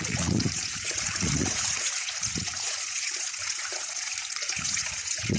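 Water running down a homemade highbanker sluice and pouring off its end into a bucket, a steady trickling splash. A few short low bumps come through it, the loudest near the end.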